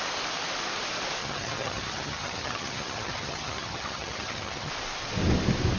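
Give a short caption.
Thunderstorm: steady rain hiss with rumbles of thunder.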